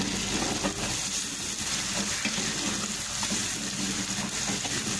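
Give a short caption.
Ginger-garlic paste and onions sizzling as they fry in hot oil in a metal pot, stirred with a metal ladle that scrapes and knocks against the pot now and then.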